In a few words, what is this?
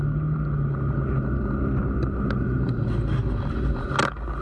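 motorbike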